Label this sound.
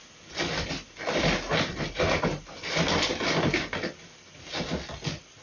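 foil balloon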